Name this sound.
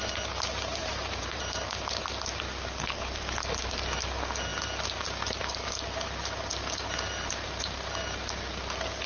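monkey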